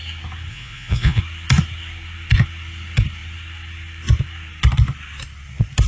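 Keys being pressed one at a time as numbers are keyed in for a calculation: about fifteen short sharp clicks at an uneven pace, some in quick pairs and triples.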